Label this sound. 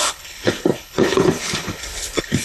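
handling noise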